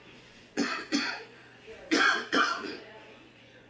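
A man coughing: four loud coughs in two quick pairs, the second pair about a second after the first.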